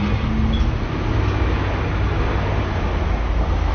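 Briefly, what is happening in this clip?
Steady low background rumble.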